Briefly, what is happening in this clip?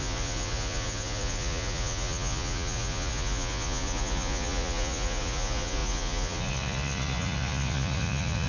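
Stock 2.1-litre water-cooled flat-four (wasserboxer) engine of a 1991 VW Vanagon idling steadily.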